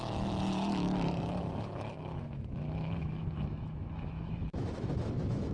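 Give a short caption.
Off-road race vehicles' engines running at speed through the desert, with wind on the microphone.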